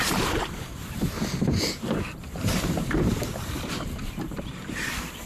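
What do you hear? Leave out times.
Handling noise while a big bass is fought from a small plastic boat: irregular knocks and thumps against the hull.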